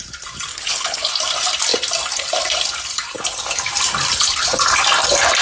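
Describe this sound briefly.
Handling noise close to a microphone as things are picked up and moved: a brief loud rustle, a sharp knock.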